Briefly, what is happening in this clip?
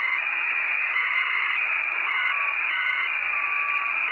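Radio receiver static: a steady band of hiss, like an untuned channel, with faint whistling tones that come and go at different pitches.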